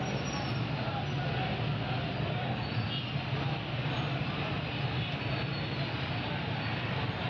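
Steady din of a slow-moving crowd of motorcycles and auto-rickshaws, their engines running at low speed, with many people's voices mixed in.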